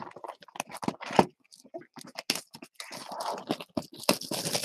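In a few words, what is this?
plastic wrap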